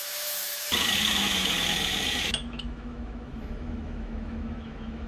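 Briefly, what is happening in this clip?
A string of short workshop sounds: steel pipe and a pipe reducer fitting handled on a steel bench, with clicks and clinks of metal on metal. Between them come several sudden bursts of hissing machine noise, the longest.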